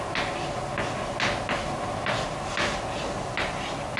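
Chalk tapping and knocking against a blackboard as an equation is written: about eight sharp taps, unevenly spaced.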